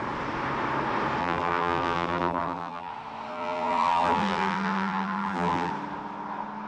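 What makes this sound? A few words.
car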